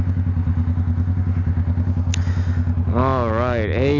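Kawasaki Vulcan S 650 parallel-twin motorcycle engine running steadily at low revs, with an even, rapid pulse. A man's voice comes in over it in the last second.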